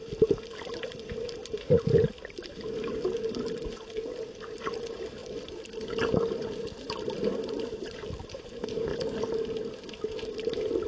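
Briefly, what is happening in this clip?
Muffled underwater water noise picked up by a submerged camera: a hum that swells and fades.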